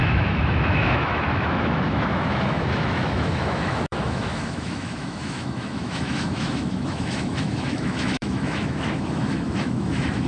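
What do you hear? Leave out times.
Jet airliner engines at takeoff power: a loud, deep rumble with a high whine.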